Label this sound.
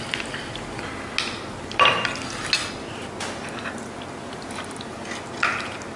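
spatula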